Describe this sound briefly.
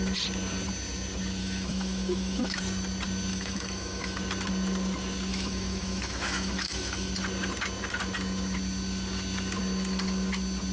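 Scattered light clicks and taps of 3D-printer parts being handled and fitted together by hand (steel guide rods, printed plastic blocks, aluminium frame).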